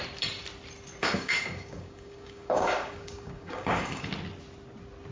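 White plastic safety gate being fitted into a doorway: several sharp plastic clacks and rattles as its panels and latch are pushed and set into place.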